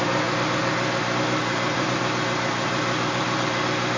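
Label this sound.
motorcycle engine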